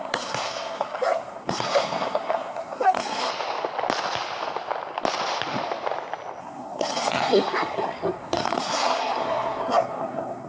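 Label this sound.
fireworks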